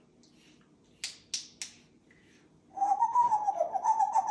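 African grey parrot vocalising: three sharp clicks about a second in, then a loud, wavering, warbling call lasting nearly two seconds, over a steady low hum.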